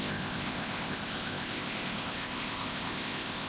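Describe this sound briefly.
Steady, loud machinery noise of a controlled-atmosphere aluminum brazing furnace line, running evenly without strokes or rhythm.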